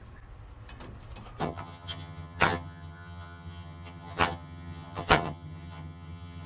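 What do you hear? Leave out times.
Several sharp knocks.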